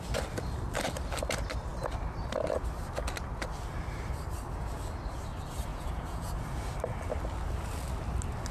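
Metal cans handled: a small tin can knocking and clicking against the rim of a larger coffee can as it is pressed inside, a quick run of light clicks and knocks with a fuller knock about two and a half seconds in. After that only a single click near the end.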